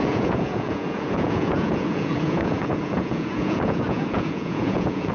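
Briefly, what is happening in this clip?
Moving passenger train heard from inside a coach: a steady rumble of wheels running on the rails, with irregular clicks and knocks and wind noise on the microphone.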